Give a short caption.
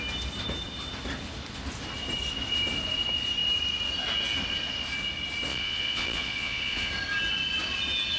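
A freight train of covered hopper wagons rolling past, with a steady rumble and clicks from the wheels.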